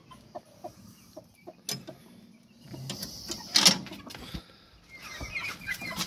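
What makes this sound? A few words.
chicken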